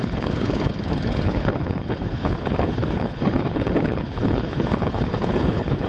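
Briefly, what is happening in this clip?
Steady wind rushing over the microphone of a motorcycle-mounted camera, with the Honda VFR800's V4 engine running evenly at cruising speed underneath.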